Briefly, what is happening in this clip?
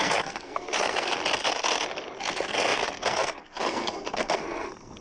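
Footsteps crunching over loose, fresh lava rubble.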